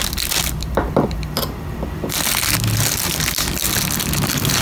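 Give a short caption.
Small clear zip-lock plastic bags crinkling and rustling as they are opened and handled.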